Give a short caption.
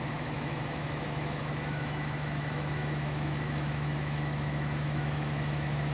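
Large band sawmill running steadily as its blade cuts through a log of suar wood.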